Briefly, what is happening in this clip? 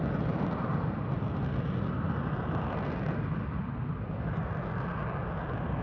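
Military jet fighter making a low pass, its engine roar swelling and easing several times.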